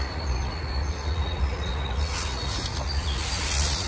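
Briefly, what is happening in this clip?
Outdoor woodland ambience: a steady low rumble with faint, distant bird chirps and a few brief high ticks.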